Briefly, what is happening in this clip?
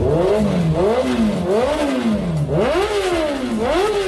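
Honda CB650R's inline-four engine being free-revved after an ECU tune, in a series of quick blips that each rise and fall in pitch, through an aftermarket exhaust.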